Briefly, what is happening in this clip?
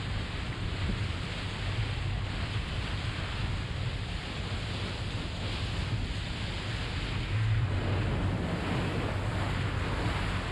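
A motor tour boat under way: the steady drone of its engine under the rush of the wake churning along the hull, with wind buffeting the microphone.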